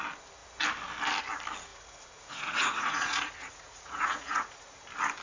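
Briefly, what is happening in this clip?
Dog growling in short, irregular bursts while playing tug with a knotted fabric toy.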